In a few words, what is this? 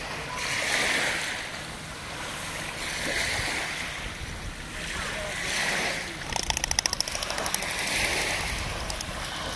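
waves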